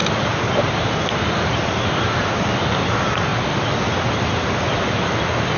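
Steady outdoor background hiss with a few sharp clicks and one short, high chirp about one and a half seconds in.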